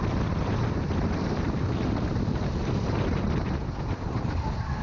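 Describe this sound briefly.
Racing kart engine running hard on track, recorded from onboard with wind buffeting the microphone.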